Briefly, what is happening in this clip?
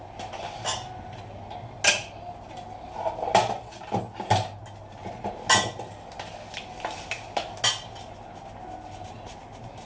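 Irregular clinks and knocks of a PC power supply's sheet-metal casing and small metal parts being handled and set down on a bench, over a steady low hum.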